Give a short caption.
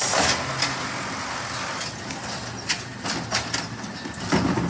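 Autocar ACX natural-gas refuse truck with an automated side-loading arm emptying curbside recycling carts: the engine runs steadily, rising briefly in revs as the arm works, under repeated bangs and sharp air hisses.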